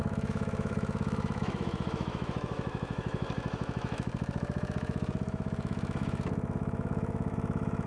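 Walk-behind tractor's small engine running steadily with an even, rapid putter.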